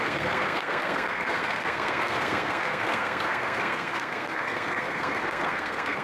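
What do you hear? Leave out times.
Audience applause, many people clapping steadily; it starts suddenly just after a name is called and keeps up at an even level.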